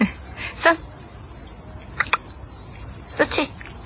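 Steady, high-pitched drone of insects singing outdoors, with several short voice-like sounds breaking in.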